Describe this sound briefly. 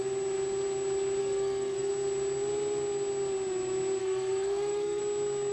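Quadcopter's electric motors and Graupner propellers whining steadily in flight, heard from the onboard camera; the pitch wavers slightly with throttle changes. A thin, steady high whistle runs underneath.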